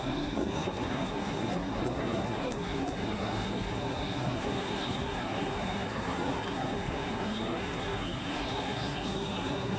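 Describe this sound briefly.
Bangkok BTS Skytrain elevated metro trains running past on the viaduct: a steady rumble of wheels on rail.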